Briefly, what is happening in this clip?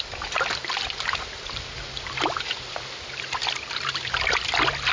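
Water splashing and trickling, heard in several separate noisy stretches with abrupt breaks between them.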